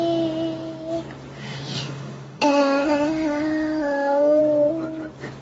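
A young girl humming: one held note at the start, then after a pause a longer run of a few sustained notes that step up and down in pitch.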